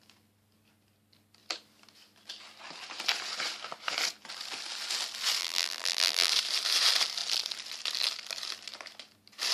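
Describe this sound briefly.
Small packaging bag being handled and opened, crinkling.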